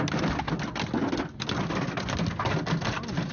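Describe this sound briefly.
Hail and heavy rain pelting a car's roof and windscreen, heard from inside the cabin: a loud, dense, unbroken clatter of countless small hits.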